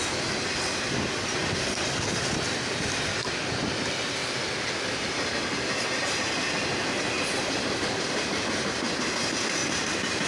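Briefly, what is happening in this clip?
Double-stack intermodal container cars rolling past on the rails, a steady rumble and rattle of steel wheels.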